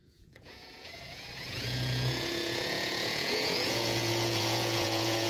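Cordless drill boring into a timber door with a wood drill bit, clearing the keyhole slot for a euro cylinder lock. The motor starts about half a second in, winds up in pitch over the next few seconds, then runs steady.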